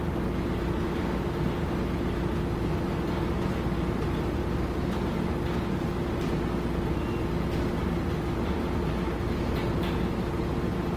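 Steady mechanical hum and low rumble holding one constant tone, with a few faint taps in the second half.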